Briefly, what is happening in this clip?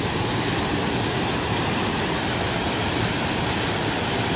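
Waterfall plunging into a deep pool: a steady rush of falling water.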